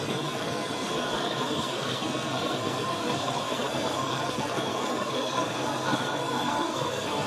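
New Holland TC5.30 combine harvester running steadily while unloading, its unloading auger sending a stream of grain from the spout onto a pile.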